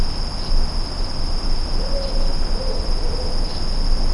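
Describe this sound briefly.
Steady high-pitched chorus of night insects, unbroken throughout, over a low background rumble.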